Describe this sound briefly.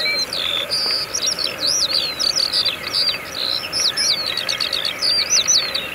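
Black grouse lek: a steady low bubbling chorus from the displaying males sits under a dense stream of quick, high, falling chirps from other birds.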